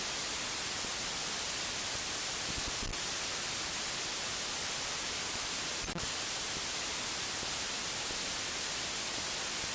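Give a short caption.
Loud, steady static hiss on the audio track, strongest in the high frequencies, with a few faint clicks scattered through it.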